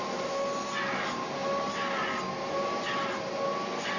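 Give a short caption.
Wet-extraction vacuum cleaner running with a steady, slightly wavering motor whine, its nozzle sucking water and dirt out of fabric car-seat upholstery.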